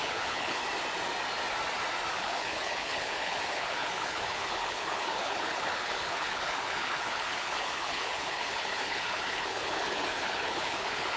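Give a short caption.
Container train of loaded flat wagons rolling past.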